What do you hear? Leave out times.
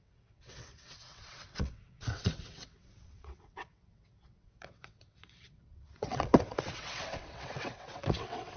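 Close-up handling of a cardboard box, a sponge and a plastic sponge holder: scattered rustles, scrapes and small clicks.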